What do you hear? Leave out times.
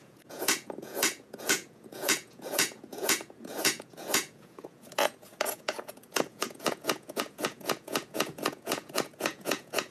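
Chef's knife julienning red cabbage and carrot on a wood-composite cutting board: a steady run of sharp knocks, one per stroke as the blade meets the board.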